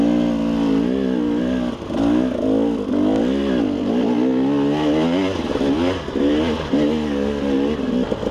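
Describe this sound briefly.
KTM 300 two-stroke dirt bike engine under way, its revs rising and falling again and again with the throttle.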